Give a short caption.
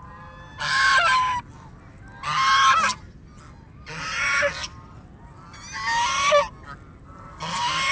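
A flock of white domestic geese honking.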